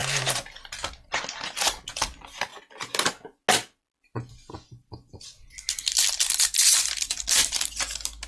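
Foil-wrapped Panini Prizm basketball retail packs being handled: scattered clicks and rustles as packs are pulled from their cardboard box, then denser crinkling and tearing as a pack wrapper is ripped open in the second half.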